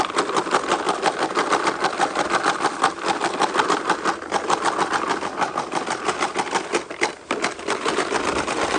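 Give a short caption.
Toy push lawn mower making a rapid, steady clicking rattle from its plastic noise-maker as it is pushed over grass.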